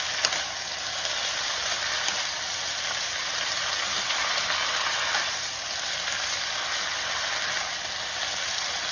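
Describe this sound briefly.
A stir-fry of vegetables and grouse sizzling steadily in a hot pan on high heat while it is tossed with a wooden spatula.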